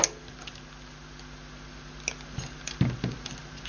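Wire cutters snipping thin wires, with a few sharp clicks and soft knocks of small hand tools on the workbench.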